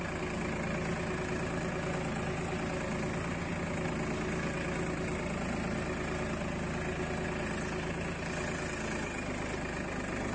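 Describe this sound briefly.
Escorts tractor's diesel engine running steadily under load while pulling a disc plough through the soil.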